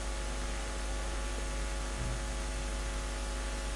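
Steady low electrical hum with a faint hiss.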